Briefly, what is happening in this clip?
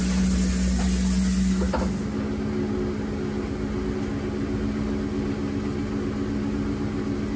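Steady hum of an LG front-load washing machine running.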